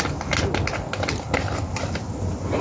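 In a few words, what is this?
rustling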